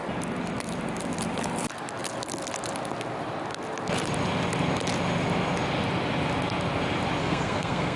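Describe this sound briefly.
City street ambience: a steady wash of traffic and air noise dotted with many small crackles and clicks.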